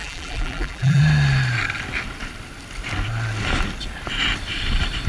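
A man's wordless murmurs: a drawn-out 'hmm' about a second in and a shorter one past three seconds, over the steady rush of a small stream. Toward the end come a few sharp clicks and rustles of handling in the grass.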